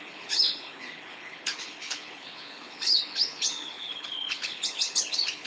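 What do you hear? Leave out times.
Konin sunbird giving sharp, high chirping calls in irregular runs, some in quick clusters of several notes. This is its calling voice, used to lure other birds.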